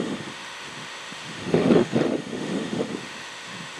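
Fortress 2-gallon electric air compressor running steadily, filling a tyre, with a louder burst of noise about two seconds in.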